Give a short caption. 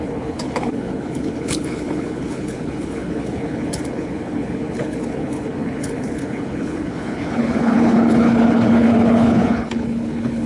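Steady machine hum with a few faint clicks.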